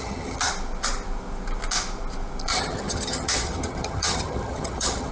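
A series of sharp clicks, about one every three-quarters of a second, over a steady low electrical hum.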